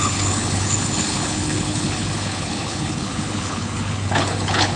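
JCB 3DX backhoe loader's diesel engine running steadily under load with a low hum. A few short knocks come near the end.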